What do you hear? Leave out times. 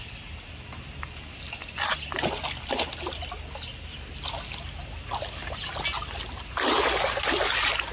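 Hooked tambaqui splashing at the water surface while being fought on rod and reel.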